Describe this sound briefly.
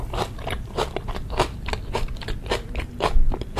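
Close-miked chewing: irregular crisp crunches and wet mouth clicks.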